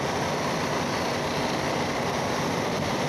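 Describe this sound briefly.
Steady loud rushing noise of a blast furnace taphole during tapping, as molten iron and hot gas jet out, with a low steady hum underneath.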